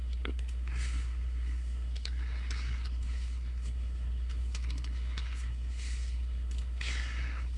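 Computer keyboard typing in short, scattered runs of keystrokes, over a steady low electrical hum.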